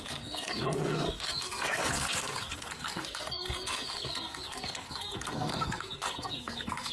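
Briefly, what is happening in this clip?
Birds calling: many short, high, falling chirps throughout, with occasional lower calls.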